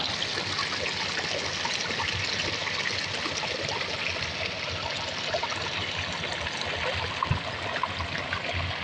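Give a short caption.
Muddy floodwater flowing and trickling through a gap in a grassy rice-paddy bank.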